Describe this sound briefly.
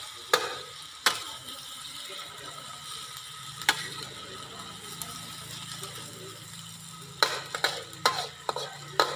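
Stir-frying in a wok: oil palm mushrooms and midin fern sizzling steadily. A metal spatula scrapes and knocks against the wok now and then.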